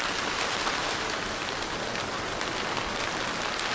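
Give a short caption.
Steady rain falling on surfaces, a continuous hiss with many separate drop ticks, with no thunder.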